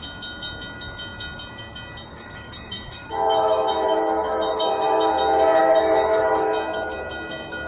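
Grade-crossing bell dinging steadily and rapidly, joined about three seconds in by a locomotive's air horn sounding one long chord of several tones, which is the loudest sound and fades away near the end.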